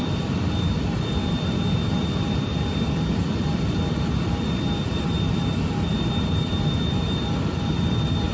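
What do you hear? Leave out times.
Steady cabin noise of a Cessna Citation XLS business jet in the climb: a dense low rumble of airflow and its rear-mounted Pratt & Whitney Canada PW545 turbofans, with a thin high whine held steady above it.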